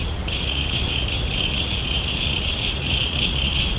Soundscapes > Nature
Lake Sounds at Night - Rain at End